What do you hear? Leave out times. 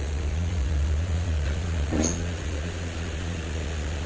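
A steady low hum.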